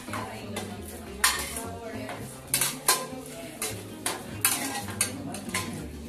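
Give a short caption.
Metal kitchen utensils clinking and scraping against a cooking pot and dishes: a run of irregular knocks and clatters, as from food being spooned or ladled out of the pot.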